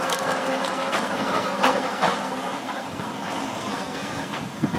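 Small double-deck electric tram rolling slowly along its track, its wheels clicking and knocking on the rails over a steady low hum. A few sharper knocks stand out, the loudest about 2 s in and near the end.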